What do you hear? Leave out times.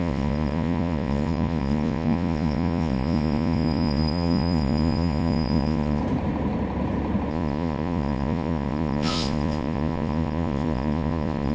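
Rear-cabin sound of a NABI 40-SFW transit bus.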